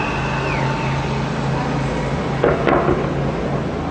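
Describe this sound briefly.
Distant fireworks.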